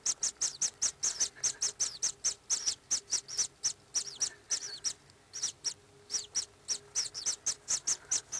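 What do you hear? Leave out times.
Common kingfishers calling inside the nest chamber.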